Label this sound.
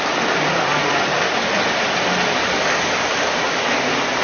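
model train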